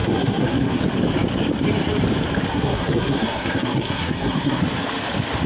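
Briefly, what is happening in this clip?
Wind buffeting the microphone: a low, gusting rumble that rises and falls.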